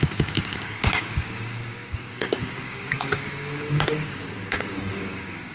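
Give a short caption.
Typing on a computer keyboard: a few separate keystrokes.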